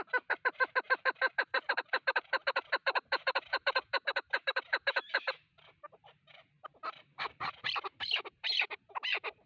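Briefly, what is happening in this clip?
Male chukar partridge calling: long runs of rapid, repeated clucking notes, broken by two short pauses.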